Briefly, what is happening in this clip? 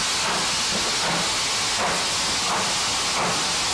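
Steam locomotive pulling away, with a loud, steady hiss of escaping steam throughout.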